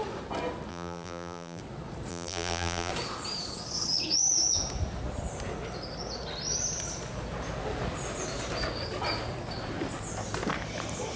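Feral pigeons taking off with a clatter of wing beats about two seconds in, followed by high, arching bird chirps, the loudest sound, and a few more near the middle.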